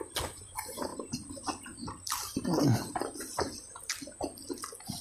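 Close eating sounds: wet chewing with lip smacks and tongue clicks, with a louder slurp falling in pitch about two and a half seconds in.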